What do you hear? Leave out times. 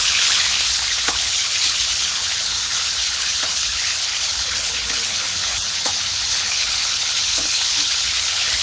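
Marinated pork leg slices sizzling steadily as they fry in hot oil in a frying pan, with metal tongs clicking against the pan now and then as the pieces are turned.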